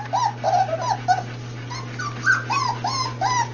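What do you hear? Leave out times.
Young golden retriever puppies giving short, high-pitched little barks.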